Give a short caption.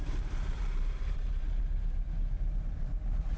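Steady low rumble of a Toyota Corolla's engine and road noise heard from inside the cabin while it drives along a road.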